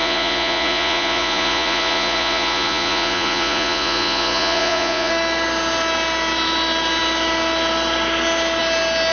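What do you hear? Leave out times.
Table-mounted router with a flush-trim bit running at speed and trimming a plywood divider flush to a template jig: a steady high-pitched whine over a rushing noise.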